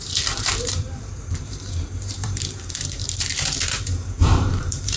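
Small kitchen knife cutting through fresh spinach leaves and stems held in the hand, a run of short crisp slicing snaps at irregular intervals.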